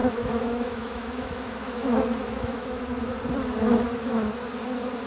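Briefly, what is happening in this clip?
Many honey bees crowding a feeder, buzzing together in a dense, steady hum.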